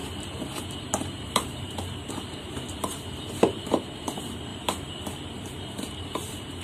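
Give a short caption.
A spoon stirring rice flour and water into a stiff dough in a bowl.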